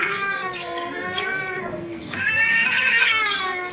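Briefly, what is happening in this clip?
Cat yowling.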